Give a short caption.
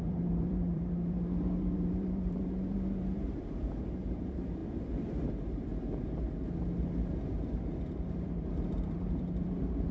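Porsche Boxster S flat-six through a modified exhaust, driven on track.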